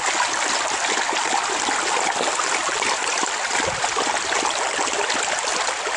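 Shallow creek water trickling and babbling steadily over stones, with many small ticks and splashes in the flow.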